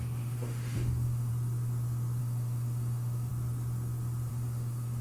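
A steady low hum with no other clear sound.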